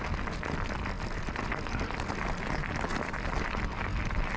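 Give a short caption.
Bicycle tyres rolling over a gravel grade: a continuous dense crackle of crunching stones.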